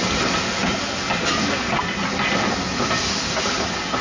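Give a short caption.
Steam-hauled train of BR Mark 1 coaches moving away: wheels clicking over rail joints under a steady hiss of steam, slowly fading as the train recedes.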